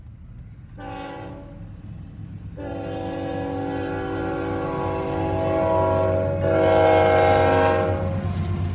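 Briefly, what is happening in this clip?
Union Pacific ET44AH diesel locomotive's air horn blowing for a grade crossing.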